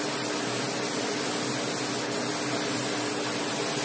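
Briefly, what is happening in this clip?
Gravity-feed paint spray gun hissing as compressed air sprays paint.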